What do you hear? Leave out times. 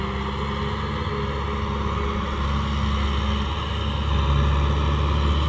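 Tractor diesel engine running steadily under load as it pulls a rotary tiller through the soil.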